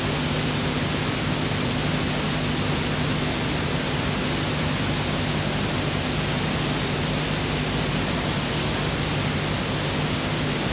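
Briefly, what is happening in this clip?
Steady hiss with a low, steady electrical hum beneath it, unchanging throughout: the noise floor of an old film transfer that carries no sound of its own.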